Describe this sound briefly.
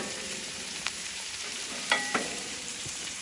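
Chopped vegetables and bacon sizzling in a heavy steel pan, with a wooden spoon stirring through them.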